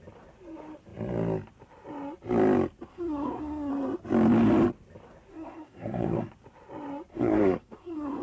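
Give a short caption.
Sound-designed vocalizations for an extinct woolly rhinoceros: loud roar-like calls alternating with shorter grunts and a held, wavering lower call.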